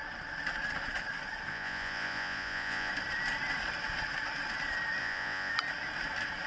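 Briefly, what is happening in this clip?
Wheeled dryland dog-sled rig rolling fast over a dirt forest trail behind a running dog team.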